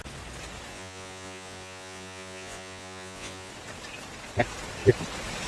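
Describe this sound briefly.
Hands handling engine parts on a bare short block.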